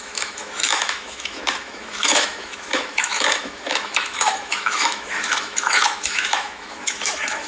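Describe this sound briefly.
Rapid, close-up crunching and crackling of small live crabs' shells being bitten and chewed, with sharp clicks and clatter of the crabs against a glass bowl.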